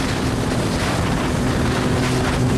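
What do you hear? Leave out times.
Motorcycle engine running at a steady cruising speed, its pitch holding level, with road and wind noise on the microphone.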